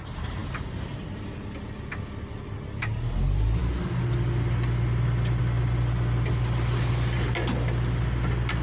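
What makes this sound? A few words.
truck engine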